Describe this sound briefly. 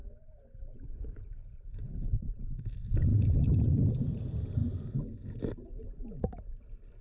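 Scuba diver's regulator heard through an underwater camera.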